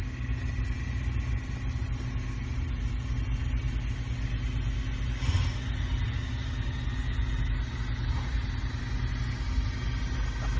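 John Deere 210 garden tractor's single-cylinder engine running steadily under load as it plows snow, heard as a low steady hum. A brief bump sounds about five and a half seconds in.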